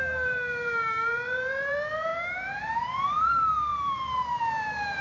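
Fire engine's siren in a slow wail. The pitch sinks for about a second, climbs for about two and a half seconds to a peak near the middle, then sinks slowly again.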